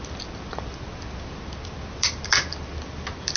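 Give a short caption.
Crisp bites into unripe green mango and close-up crunchy chewing of the firm raw fruit.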